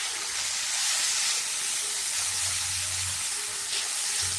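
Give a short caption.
Onion paste sizzling steadily in hot oil in a steel kadai, just added over fried garlic and chopped onion, with scattered scrapes and taps of a metal spatula stirring it against the pan.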